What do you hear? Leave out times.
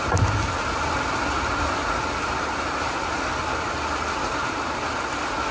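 Steady monsoon rain pouring onto a wet paved patio.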